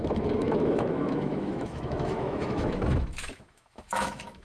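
A panel van's sliding side door unlatched with a click and rumbling along its track, stopping with a heavy thunk about three seconds in. A short sharp clatter follows about a second later.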